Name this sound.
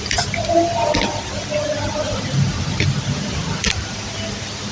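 screen tap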